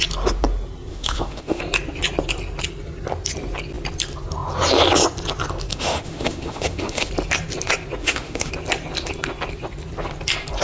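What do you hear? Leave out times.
Close-miked ASMR eating sounds of mutton curry and rice eaten by hand: steady chewing with many small wet clicks and smacks, and fingers squishing rice into the curry gravy.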